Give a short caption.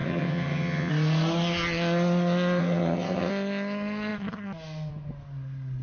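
Rally car engines at full throttle, revving up through the gears with pitch climbing and dropping at each shift as the cars pass, in several clips cut together.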